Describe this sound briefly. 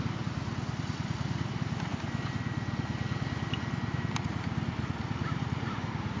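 Steady low rumble of outdoor background noise.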